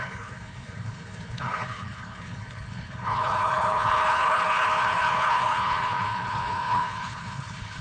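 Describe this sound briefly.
HO scale diesel locomotive's onboard sound sounding a multi-chime air horn.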